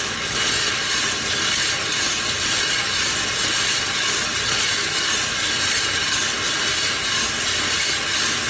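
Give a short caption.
Hottop drum coffee roaster running: coffee beans tumble and rattle in the rotating drum over a steady whir. The beans are still pale, early in the roast before first crack.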